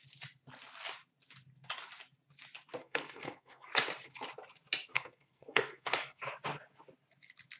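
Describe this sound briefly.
Hands tearing open a sealed box of hockey card packs.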